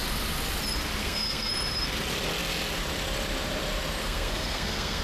"Tuesday afternoon soundwalk in Paris in the time of COVID19": Soundwalk
Tuesday, October 13th 2020: Paris is scarlett zone fore COVID-19 pandemic.
Round trip walking from airbnb flat to Gare du Nord and back.
Start at:3:24 p.m. end at 4:24 p.m. duration 59’53”
As binaural recording is suggested headphones listening.
Both paths are associated with synchronized GPS track recorded in the (kmz, kml, gpx) files downloadable here:
For same set of recordings go to:
France métropolitaine, France, 13 October 2020